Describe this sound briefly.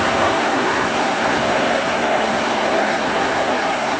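Heavy diesel trucks passing at close range, chiefly a loaded Mitsubishi cargo truck's engine running under load over steady road and tyre noise.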